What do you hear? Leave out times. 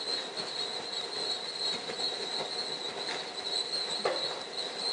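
Potato cleaning line running: belt conveyors and brush rollers make a steady mechanical rumble with a high, even whine. Potatoes dropping and tumbling through the machine give occasional knocks.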